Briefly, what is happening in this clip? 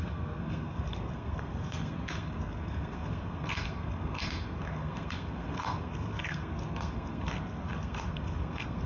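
A dog chewing and gnawing on a chew.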